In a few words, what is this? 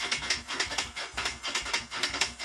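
motorcycle engine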